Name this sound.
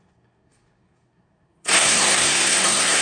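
impact wrench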